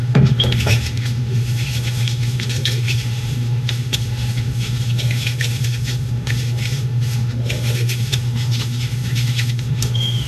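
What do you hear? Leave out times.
Hands rubbing and patting on hair set stiff with Gorilla Glue spray: scattered light taps and rustling.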